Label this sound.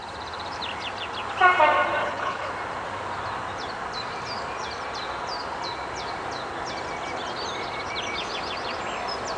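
train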